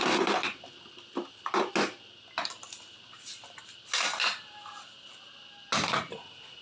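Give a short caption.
Cordless power tools being picked up and set down on a tiled floor: a handful of hard knocks and clatters.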